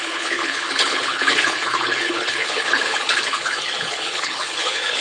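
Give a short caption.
Toto Tornado Flush toilet flushing: a brief click.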